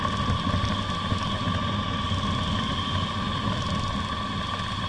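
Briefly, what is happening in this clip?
Honda ST1300 motorcycle's V4 engine running at road speed, with wind rushing over the microphone and tyre and road noise beneath.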